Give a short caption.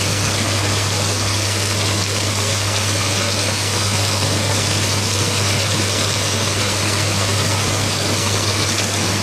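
Steady rush of an artificial waterfall splashing into a pool.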